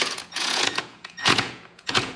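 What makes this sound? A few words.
cordless ratchet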